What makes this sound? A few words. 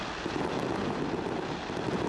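fireworks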